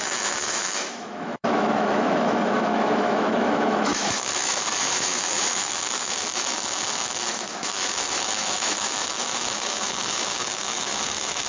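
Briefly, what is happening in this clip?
MIG welding arc crackling and sizzling steadily as it runs a bead along an outside corner joint in steel, with the machine turned down for the corner.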